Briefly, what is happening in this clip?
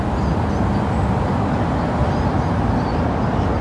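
Outdoor city street ambience: a steady low rumble of traffic, with a few faint high chirps.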